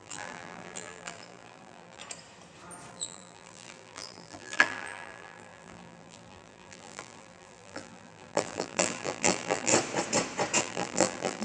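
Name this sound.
hand plane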